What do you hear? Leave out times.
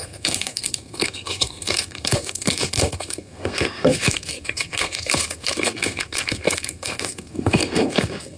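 Paper crinkling and rustling as fingers press and poke the paper bubbles of homemade DIY dimple fidgets, a quick, irregular run of crackles throughout.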